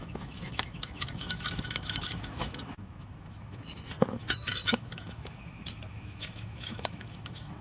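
Metal parts of an aluminium slingshot frame and a folding hex key being handled: a quick run of small clicks and scrapes for about three seconds, then a few sharp, ringing metal clinks about three and a half to four and a half seconds in, and a few scattered taps after.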